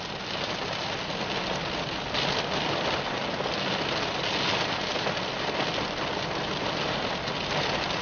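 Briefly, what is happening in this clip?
Heavy rain falling steadily throughout.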